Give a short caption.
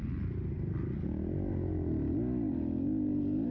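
Kawasaki KX250F motocross bike's single-cylinder four-stroke engine heard from on board while racing, revved hard and shifted. Its pitch climbs and drops over and over as the throttle opens and closes.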